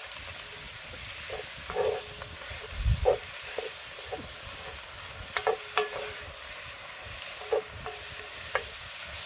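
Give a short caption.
Ground beef sizzling hard in a cast iron Dutch oven over an open fire that is running too hot, while a wooden spoon stirs it. Scattered sharp clicks sit over the steady sizzle.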